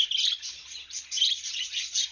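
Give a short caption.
Caged budgerigars chirping in a dense, rapid, unbroken stream of high chirps and squawks.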